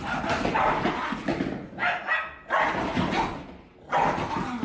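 Small dog barking in a run of harsh bursts, roughly one a second, fading near the end: the owner says it is the weird thing her dog does when he gets angry.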